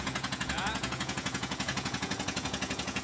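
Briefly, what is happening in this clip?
Fishing boat's engine running steadily under way, with a fast, even chugging beat.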